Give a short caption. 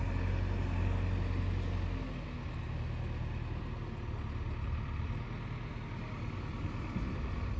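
JCB 3DX backhoe loader's diesel engine running loud and steady, rising briefly.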